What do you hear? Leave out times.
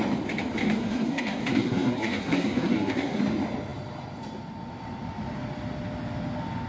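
Indonesian passenger train hauled by a CC206 diesel-electric locomotive.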